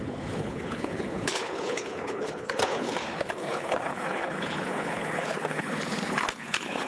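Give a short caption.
Skateboard wheels rolling over concrete, with many sharp clacks and knocks as the board and trucks strike the ramp and ground.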